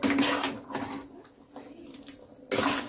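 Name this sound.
cooking pot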